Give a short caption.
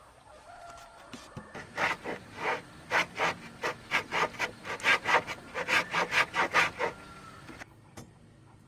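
Hand saw cutting through wood in quick, even back-and-forth strokes.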